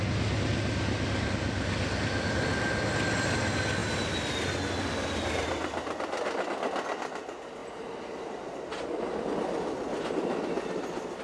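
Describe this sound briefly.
Amtrak California Zephyr passenger train passing close by.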